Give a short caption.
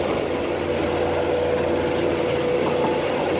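Diesel railcar running along the line, heard from inside the carriage: a steady engine drone and wheel-on-rail rumble with a constant whine.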